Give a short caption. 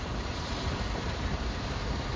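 BMW M2 Competition's twin-turbo straight-six driven hard on track, under heavy wind and road rumble.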